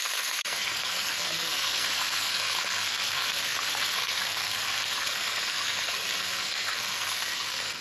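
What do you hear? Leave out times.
Hot oil sizzling steadily as spice-marinated crab pieces fry in a wok.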